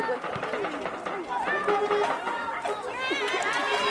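Several high voices of footballers and spectators shouting and calling out during play on a football pitch, overlapping one another, over a thin steady held tone that comes and goes.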